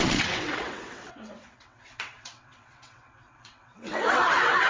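A sudden thump with a hiss of noise fading over about a second as a face is pushed down into a tray heaped with flour. About four seconds in comes a loud burst of laughter.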